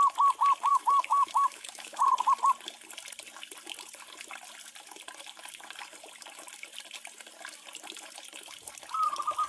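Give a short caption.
Zebra doves (perkutut) calling.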